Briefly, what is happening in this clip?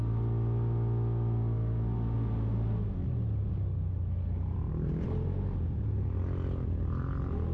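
Side-by-side UTV engine running hard across sand dunes, heard from the cab with wind noise.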